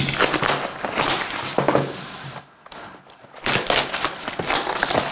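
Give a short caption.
A cardboard trading-card box (Panini Select) being torn open and handled.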